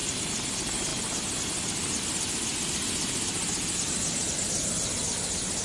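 Helicopter running close by: a steady, loud rush of rotor and engine noise with a bright high hiss, unbroken throughout.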